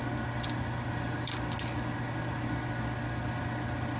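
A steady low mechanical hum. Over it come a few faint metallic clicks: needle-nose pliers set in the dimples of the metal retaining ring on a laser lens tube, twisting the ring off.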